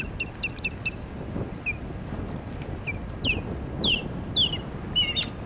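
Osprey calling in alarm at an intruding osprey: a fast run of short high chirps, then louder whistled calls that fall in pitch, coming in pairs from about three and a half seconds in. It opens with a brief rush of wingbeats as an osprey flaps in over the nest.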